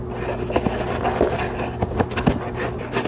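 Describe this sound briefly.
Empty plastic lip balm tubes being pushed into the cups of a cardboard egg carton: light scraping and rustling of cardboard, with three sharper taps, the last one the loudest.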